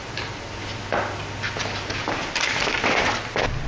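Scattered light clicks and knocks of people moving about a room on a hard floor, starting about a second in and busier in the second half.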